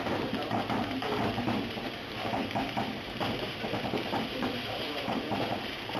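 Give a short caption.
Eggs with tomato, spinach, hot dog and salami sizzling in a frying pan while a wooden spatula stirs and scrapes them, with frequent irregular scraping clicks against the pan and one sharper tap late on.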